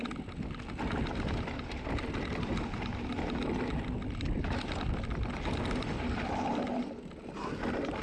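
Mountain bike riding down a rough dirt trail: tyres rolling over loose dirt and stones and the bike rattling with many short knocks over the bumps, with wind rumbling on the camera's microphone.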